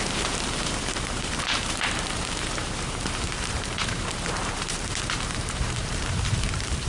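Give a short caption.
Vegetation burning at the edge of an active lava flow: a steady hiss with scattered sharp crackles and pops.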